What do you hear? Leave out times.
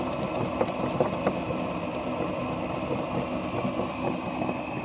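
Metal meat grinder grinding bar soap: a steady, loud rasping and grinding as the auger forces the soap through the cutting plate.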